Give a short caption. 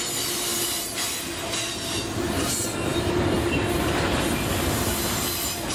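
Double-stack intermodal freight cars rolling past close by: steel wheels grinding and squealing on the rails with steady clatter.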